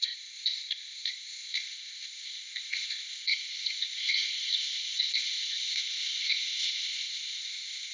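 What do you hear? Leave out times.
Kentish plovers calling.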